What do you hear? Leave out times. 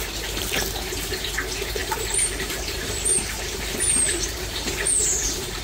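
Bird calling.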